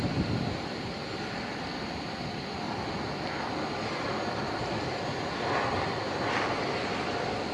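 Wind buffeting the microphone for the first second, then a steady hiss of distant airport noise, with faint swells about three and a half and six seconds in.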